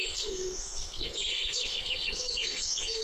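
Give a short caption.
Birds chirping: many short, high chirps and trills in quick runs throughout, with a lower wavering sound repeating underneath for most of the time.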